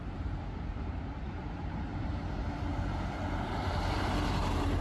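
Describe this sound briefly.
Busy city street traffic.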